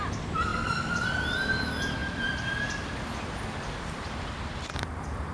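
A siren wailing, a single tone that climbs slowly and then holds, over a steady low rumble.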